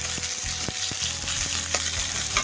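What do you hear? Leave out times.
Pieces of pork sizzling and crackling in hot oil in a wok, stirred with a metal spatula that scrapes and taps against the pan now and then.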